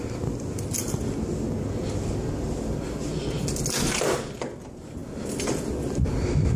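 Handling and movement noises from a handheld phone carried through an empty room: a sharp click about half a second in, a brief louder scraping rush around three and a half seconds in, then a run of low thumps near the end.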